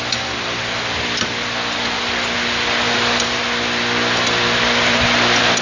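Open-ended spanner working the union nut off a model steam locomotive's superheater element pipe, giving a few faint metallic clicks about a second apart. Under them runs a steady mechanical hum.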